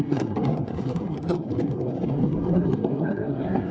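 Open-air football pitch ambience: a steady noisy background with scattered clicks. Near the end come three or four short high-pitched calls.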